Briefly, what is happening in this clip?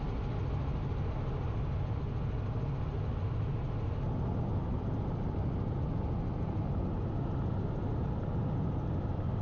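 Robinson R66 helicopter in cruise flight, heard from inside the cabin: the steady, loud drone of its rotor and turbine engine.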